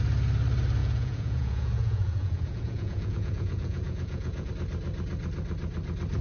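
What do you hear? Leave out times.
A small motorboat's engine running steadily while the boat is under way, heard from on board. The sound is a loud low drone.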